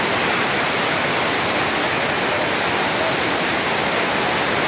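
Swollen mountain river in spate, its whitewater rapids rushing over boulders in a loud, unbroken roar of water.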